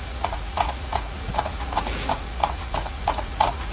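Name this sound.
clicking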